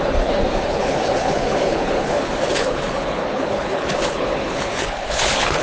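Steel inline duct extraction fan running with a steady hum and rush of air drawn through a flexible aluminium duct, with a few light taps and rustles as a card is held at the duct's open end.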